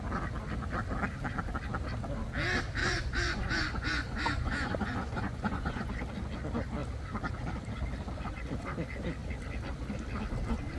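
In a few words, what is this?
fowl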